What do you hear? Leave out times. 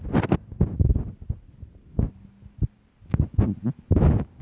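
Irregular thumps and rubbing of a handheld phone being handled.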